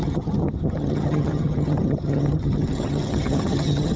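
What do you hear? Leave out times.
Steady low engine rumble with wind buffeting the microphone.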